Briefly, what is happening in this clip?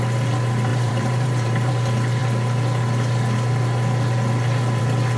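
KitchenAid top-load washing machine filling, water running steadily into the tub over the clothes. Under it, a steady low hum from the frequency converter that runs the American machine on Australian power.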